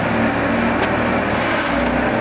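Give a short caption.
Grass chopper machine running steadily, with irregular sharp ticks as leafy branches are fed through its blades.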